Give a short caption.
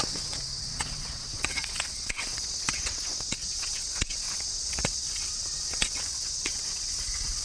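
Steady high-pitched insect drone, like crickets.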